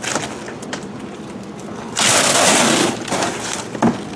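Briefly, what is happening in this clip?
A box cutter slicing corrugated cardboard, and the cut side panel of the box being torn free and folded down.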